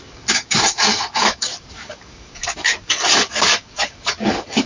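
Blade cutting through the packing tape of a cardboard box and the flaps being pulled open: an irregular run of short scraping and tearing rasps, busiest about a third of the way through and again past the middle.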